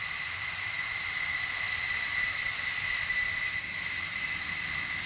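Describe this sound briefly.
Grumman F-14 Tomcat's twin jet engines whining steadily at low power as the fighter taxis past.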